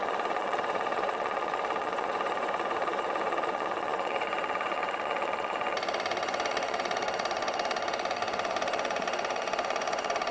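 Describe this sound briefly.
8mm film projector running steadily, a continuous mechanical whirr with a fast clatter.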